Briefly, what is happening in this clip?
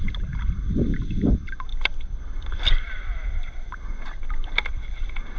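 Hidro2Eko Tuna 115 plastic kayak on the water: water lapping and splashing at the hull under the paddle, with scattered small knocks on the hull and gear.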